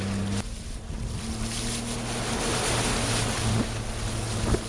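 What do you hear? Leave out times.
A small motorboat's engine running steadily at cruising speed.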